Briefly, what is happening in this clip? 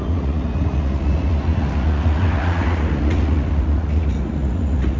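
Siemens Combino low-floor trams passing on street track: a steady, loud rumble of wheels and running gear mixed with road traffic.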